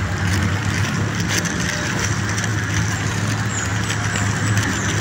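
Footsteps on a concrete paving-block path, heard as a few faint clicks over a steady low hum.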